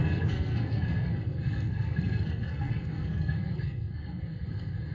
Mill Ln, Kirkby Stephen, UK - Wire Fence and a stick
Barcus Berry contact mic stuck on a wire fence. My daughter walking starting about 30m away trailing a stick along the fence towards the mic, then walking away again.